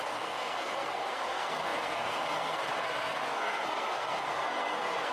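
JR Shikoku 2000 series diesel railcar running steadily as it creeps along the platform, engine noise without breaks.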